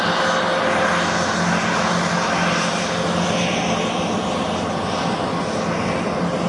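Formation of four Bell H-1 helicopters, two AH-1Z Vipers and two UH-1Y Venoms, in flight: a steady mix of twin-turbine whine and rotor noise, with a constant hum.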